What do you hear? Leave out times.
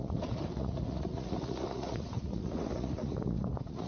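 Steady rush of wind buffeting the camera's microphone as a snowboard slides downhill over fresh snow, with the hiss of the board's base and edges on the snow underneath.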